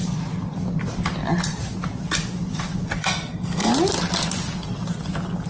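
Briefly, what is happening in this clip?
Plastic bag of shredded mozzarella crinkling and rustling as a hand digs cheese out of it, with a couple of sharp clicks, over a steady low hum.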